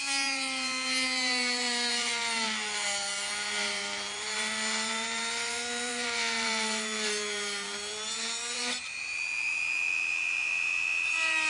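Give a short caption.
Dremel rotary tool with a cut-off disc cutting into a DJI FPV drone's motor arm. Its motor whine sags in pitch as the disc bites and picks up again as the load eases.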